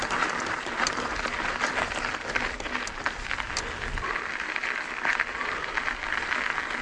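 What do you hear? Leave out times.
Mountain bike tyres rolling and crackling over a dirt trail of loose, 'kitty litter' gravel, a continuous gritty crunch full of small ticks.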